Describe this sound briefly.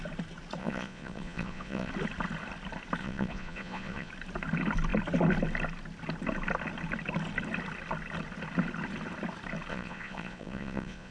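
Water splashing and lapping against a sea kayak's hull as it is paddled through choppy water, heard close to the waterline.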